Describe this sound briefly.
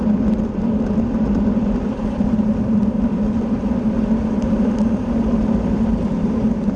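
Steady wind rush over the microphone and humming road and drivetrain noise from a racing bicycle at speed.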